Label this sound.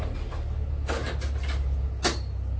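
knocks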